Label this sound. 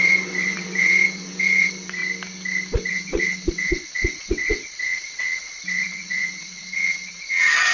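cricket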